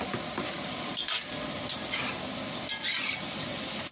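Chopped onions and bell peppers sizzling in hot oil in a cast-iron pot of browned doves, with a metal spoon clinking and scraping against the pot as they are stirred in. The sizzle cuts off suddenly near the end.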